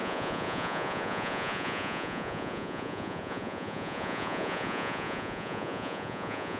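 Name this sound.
ocean waves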